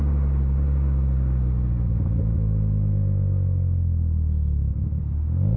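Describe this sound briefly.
Lexus IS350's 3.5-litre V6 heard right at the tailpipe through an HKS Hi Power cat-back exhaust with an Invidia mid-pipe.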